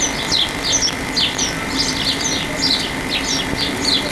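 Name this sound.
bird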